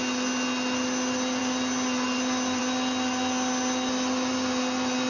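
Electric countertop blender running steadily, a motor whine over a churning noise, blending a peanut milkshake of milk, ice cream and peanuts.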